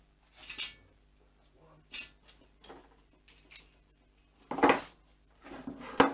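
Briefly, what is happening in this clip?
Metal clinking and knocking as a motorcycle fork leg is handled and fitted into the yokes. The knocks are irregular.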